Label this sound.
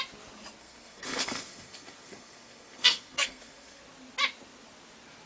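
finch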